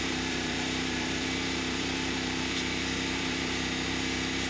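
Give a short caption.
Wood-Mizer LT35 sawmill's engine running steadily while the band-saw head is run along a pine log.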